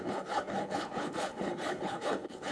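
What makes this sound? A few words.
handsaw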